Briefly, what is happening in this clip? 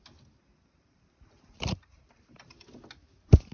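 HP inkjet all-in-one printer at work.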